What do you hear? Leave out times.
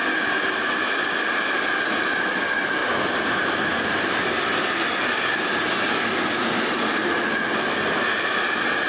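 Long container freight train rolling past close by.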